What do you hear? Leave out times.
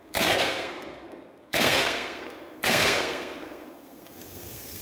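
Citadel Boss 25 semi-automatic 12-gauge shotgun firing about twenty shots.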